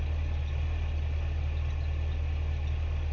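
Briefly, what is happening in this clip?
The supercharged 6.2 L V8 of a 2009 Cadillac CTS-V idling steadily.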